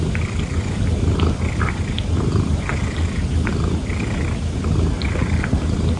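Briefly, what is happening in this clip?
Domestic cat purring close up: a faint, steady low rumble.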